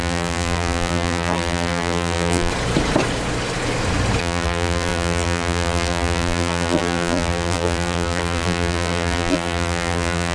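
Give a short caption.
Steady rush of running water over a low pump hum, with light knife taps and clicks on a plastic cutting board as a live squid is cleaned.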